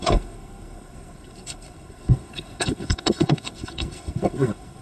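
One sharp knock, then from about two seconds in a quick run of clicks, knocks and rattles as the camera on its makeshift sun-visor mount is handled and turned.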